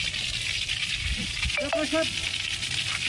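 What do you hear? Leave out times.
Fire hose nozzle spraying a steady hissing jet of water.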